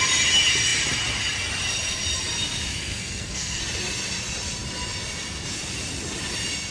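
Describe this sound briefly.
Freight-car wheels squealing as a mixed freight train rolls slowly through a tight curve: the flanges grind against the rail in several high, wavering tones over the rumble of the wheels on the track.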